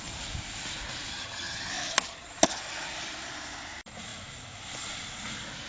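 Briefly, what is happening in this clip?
A skater crying out after a hard fall on concrete.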